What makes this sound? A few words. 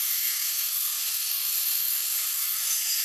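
power saw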